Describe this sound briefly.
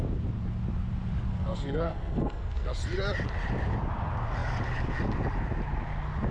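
Wind buffeting the microphone.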